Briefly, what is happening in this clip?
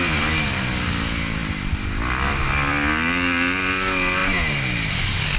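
Motocross bike's engine at racing speed, revving up and down so that its pitch climbs and drops several times as the rider accelerates and backs off.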